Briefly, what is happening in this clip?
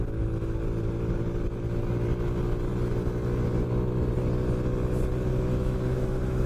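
Big-bore (63 mm) Yamaha Lagenda 110ZR two-stroke engine pulling hard at speed under the rider.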